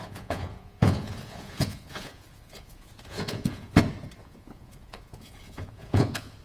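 Small lawn tractor battery being pushed into a welded sheet-steel battery box, knocking and scraping against the metal as it catches on the door hinges: a tight fit. About half a dozen irregular knocks, the loudest about four seconds in.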